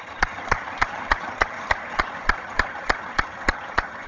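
Audience applauding, with one set of hands clapping close to the microphone in an even beat of about three loud claps a second above the rest of the crowd.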